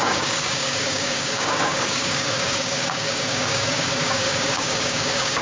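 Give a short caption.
Diced chicken sizzling as it fries in a nonstick pan, stirred with a wooden spoon, with a few short scrapes of the spoon against the pan.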